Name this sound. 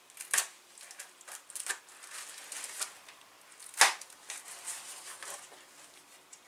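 packaging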